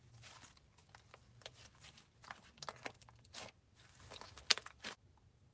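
Slime being squished and stretched by hand, giving off irregular little clicks and crackles. The loudest click comes just before four and a half seconds in, and it goes quieter in the last second.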